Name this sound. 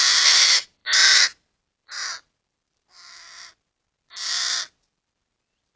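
crow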